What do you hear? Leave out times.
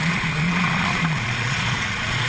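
Twin-turbo 442 cubic-inch small-block Chevy trophy truck engine running loud and hard on a chassis dyno.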